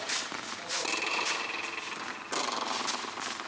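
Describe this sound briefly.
Tennis rally.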